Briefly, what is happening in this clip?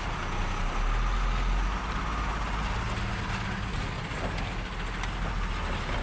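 Engine and road noise of a moving vehicle, heard from inside its cab: a steady low drone with a haze of tyre and wind noise.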